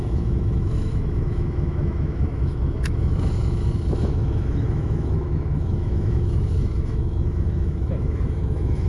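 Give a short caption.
Fishing boat's engine running with a steady low drone and a held hum.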